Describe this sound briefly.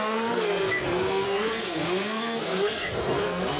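Several radio-controlled race cars lapping together, their high-pitched motors revving up and down and overlapping.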